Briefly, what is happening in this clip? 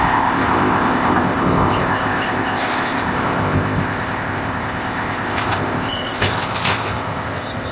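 City street traffic.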